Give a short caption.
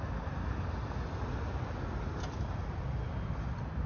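Steady low rumble of road traffic around a parking lot.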